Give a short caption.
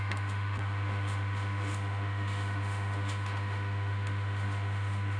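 Steady electrical mains hum throughout, with a few short, soft clicks and smacks of a man eating noodles and rice with his hand and chewing.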